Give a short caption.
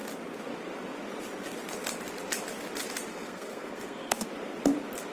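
Plastic 3x3 Rubik's cube being turned quickly in the hands: scattered sharp clicks and snaps as the layers turn, over a steady background hiss.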